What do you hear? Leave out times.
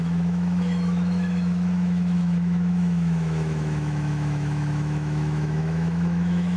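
Rock-crawler buggy's engine running under load as it climbs a rock ledge.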